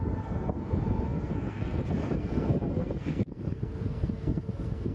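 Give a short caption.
Wind buffeting the phone's microphone on the open deck of a moving ferry, over the ship's steady low rumble with a faint hum. The sound breaks off sharply and resumes at three points.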